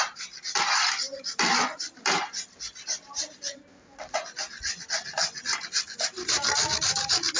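Raw carrots being grated by hand on two metal graters at once: repeated quick rasping strokes against the blades, with a short lull about three and a half seconds in.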